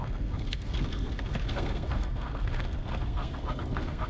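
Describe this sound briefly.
Mountain bike ride on a dirt trail: wind buffets the microphone and the bike clicks and rattles over the bumps, while the rider breathes hard.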